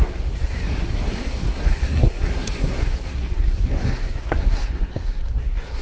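Wind buffeting the helmet-camera microphone as a Yeti SB6c mountain bike rolls down a dirt trail: a steady low rumble with a few sharp knocks and clicks from the tyres and bike over rocks.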